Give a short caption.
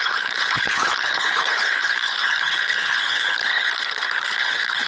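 A wooden match being handled and struck against its matchbox.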